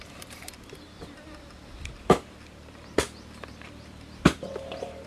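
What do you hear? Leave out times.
A few sharp, separate knocks over a faint steady hum.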